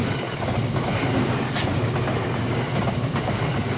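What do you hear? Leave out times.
Level crossing warning bell dinging rapidly while the 285 series Sunrise Izumo sleeper electric train approaches and passes close by.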